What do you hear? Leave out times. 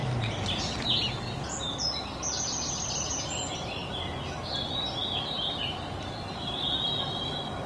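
Evening songbird chorus: many birds singing and chirping at once.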